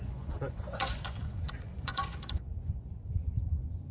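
A quick series of sharp clicks and clinks, about five, over a steady low rumble of wind on the microphone.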